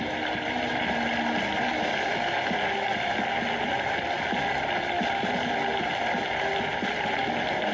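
Studio audience applauding, a steady rush of clapping heard through a phone's small speaker.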